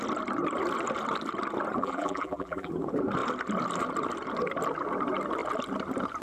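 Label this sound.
air bubbles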